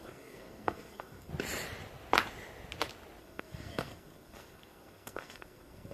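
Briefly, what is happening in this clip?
Footsteps on concrete steps and a concrete path, a scattered series of light scuffs and taps.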